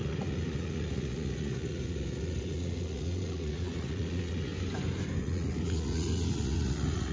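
Combine harvester's engine running steadily, a low hum that grows a little louder in the second half.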